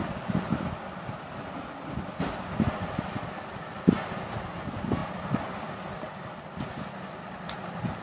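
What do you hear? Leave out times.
Cloth rustling and close handling noise as a folded embroidered shirt is unfolded and moved about near the phone's microphone: irregular soft thumps and rustles over a steady background hiss.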